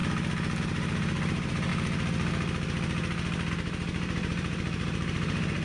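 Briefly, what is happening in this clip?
Engine of a homemade minitractor, built from a walk-behind tractor, running steadily under load as it pulls three cultivator tines through the soil. Its pitch wavers only slightly.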